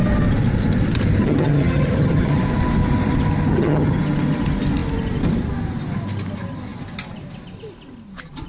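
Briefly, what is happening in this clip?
STMAX three-wheeled electric motorcycle rolling on a rough lane: low tyre-and-road rumble with a faint electric motor whine that slowly falls in pitch, the whole fading as the bike slows to a stop.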